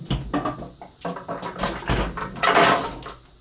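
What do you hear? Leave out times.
Dozens of marbles rolling across paint-covered paper in a large wooden-framed tray, rumbling and clattering against the wooden sides in a surge each time the tray is tilted, about five surges in all.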